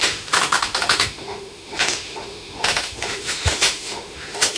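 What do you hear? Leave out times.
Colored pencil scratching across paper in quick back-and-forth strokes, coming in short bursts.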